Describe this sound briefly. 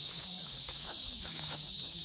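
Steady high-pitched drone of summer cicadas, with footsteps along the trail underneath.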